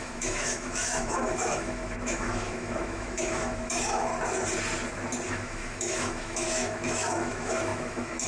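A spatula scraping and knocking against a metal kadai as a thick curry gravy is stirred, in irregular strokes roughly a second apart, over a faint steady hum.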